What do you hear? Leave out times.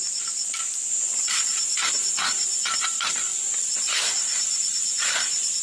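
Metal shovel scraping and chopping into a pile of gravel and cement powder, dry-mixing it by hand.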